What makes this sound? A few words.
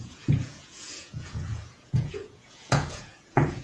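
body thumps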